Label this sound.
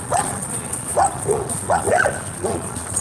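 dog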